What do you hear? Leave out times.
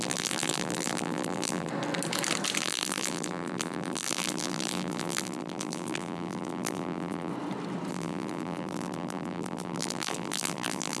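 Clear plastic packaging crinkling in irregular bursts as a bagged toy is handled and turned over, with quieter stretches in between.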